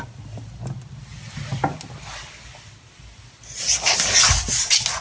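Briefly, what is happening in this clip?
A husky pawing and scraping under wooden furniture and on a laminate floor, reaching for a ball stuck underneath.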